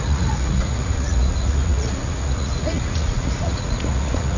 Soundwalk around Laura Montoya School. Midday, windy and warm.